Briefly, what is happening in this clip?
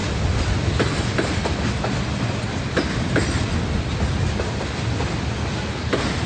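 Refrigerated boxcars of a freight train rolling past: a steady rumble of steel wheels on rail, with clicking as the wheels cross rail joints.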